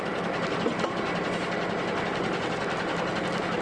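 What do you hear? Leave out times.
Steam traction engine running.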